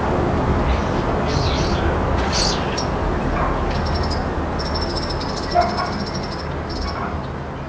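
Steady outdoor evening background noise with a few short high chirps and a rapid high-pitched trill lasting about two seconds from about four and a half seconds in. The whole slowly fades out near the end.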